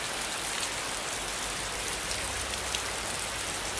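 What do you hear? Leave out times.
Steady rain falling.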